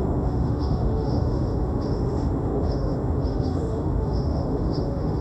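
Insects, crickets or katydids, chirping in a steady high pulse about twice a second over a steady low rumble.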